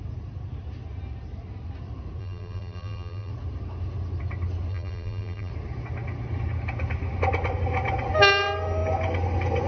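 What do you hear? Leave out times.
D19E diesel-electric locomotive approaching along the track, its low engine rumble growing steadily louder.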